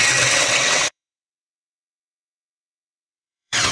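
Electric hand mixer running with a steady whir, its beaters whipping eggs and sugar in a glass bowl until pale and frothy; it cuts off abruptly about a second in.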